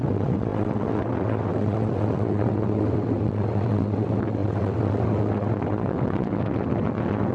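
Electric fan running, its airflow rushing over a microphone held against the rear grille by the motor, as a steady rush with a constant low hum underneath. It sounds like an airplane.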